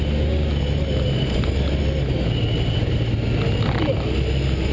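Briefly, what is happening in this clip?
Off-road vehicle's engine running steadily under way on a dirt track, its pitch shifting a few times, with rumble and wind noise on a hood-mounted camera.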